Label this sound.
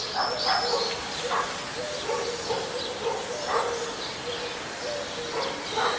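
ambience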